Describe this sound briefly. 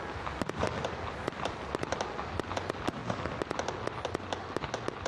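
Fireworks going off.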